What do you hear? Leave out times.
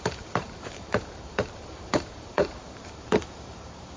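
An axe chopping into a thin wooden pole.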